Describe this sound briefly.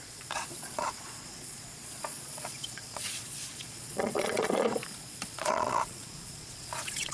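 Water sloshing and splashing in a plastic basin as sliced figs are washed by hand, in a few short bursts, over a steady high drone of insects. Later come only faint light knocks as plastic tubs and glass jars are handled.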